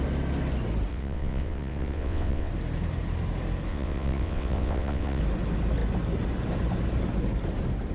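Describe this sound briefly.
Car engine and tyre noise, heard inside the cab while driving on an unpaved dirt road.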